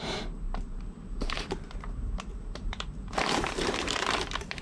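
Packaging crinkling and crackling as a small cardboard retail box is handled and turned over above bubble wrap, with scattered clicks and a denser stretch of crackling about three seconds in.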